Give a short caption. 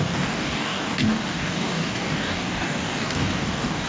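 Small flathead screwdriver picking dirt and rust from the corroded metal of a Burnside carbine.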